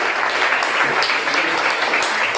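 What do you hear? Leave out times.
Audience applauding: a dense, steady wash of hand clapping.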